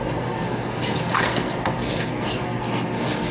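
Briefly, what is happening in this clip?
Kitchen knife slicing raw sea bream fillet for sashimi on a plastic cutting board: scattered soft taps and wet rubbing of the blade through the flesh.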